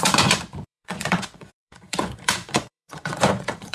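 Plastic makeup tubes and lipstick cases clicking and clacking against each other and against a clear acrylic drawer as they are set in. The clatter comes in about four short bursts with brief silent gaps between them.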